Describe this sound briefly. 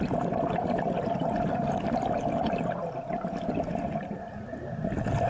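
Scuba diver breathing through a regulator underwater.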